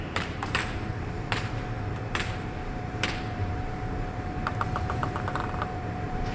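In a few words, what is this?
table tennis ball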